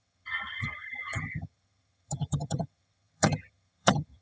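Several groups of sharp computer clicks as slides are paged back on screen, with a brief indistinct murmur about half a second in.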